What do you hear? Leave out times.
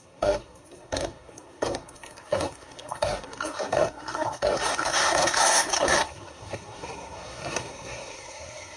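Nespresso Lattissima Pro capsule machine pumping water into a glass jug. After a few knocks and clicks.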